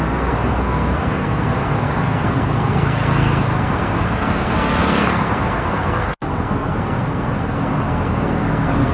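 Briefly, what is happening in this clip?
Several motorcycle engines idling together over traffic noise.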